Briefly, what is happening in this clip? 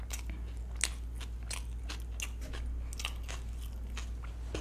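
A person eating close to the microphone, biting and chewing with many sharp, irregular mouth clicks.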